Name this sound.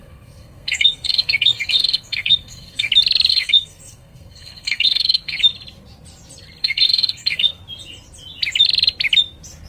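tailorbird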